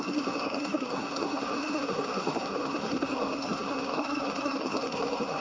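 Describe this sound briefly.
Milling machine running with a long end mill side-cutting a brass block: a steady mechanical running sound with several steady tones.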